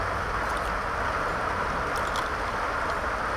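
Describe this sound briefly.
Steady rush of flowing river water.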